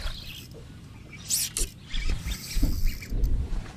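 Wind buffeting the microphone in uneven gusts of low rumble, with a few light clicks and one short high squeak about one and a half seconds in.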